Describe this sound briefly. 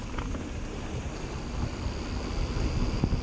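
Cotic Flare mountain bike descending a forest trail at speed: wind buffeting the camera's microphone over the rumble and rattle of tyres and frame on rough ground, with frequent sharp knocks from bumps and a high whine that comes and goes.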